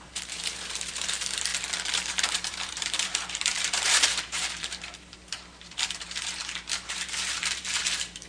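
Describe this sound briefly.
Paper wrapper of a sterile glove pack crinkling as it is opened and unfolded by hand, on and off.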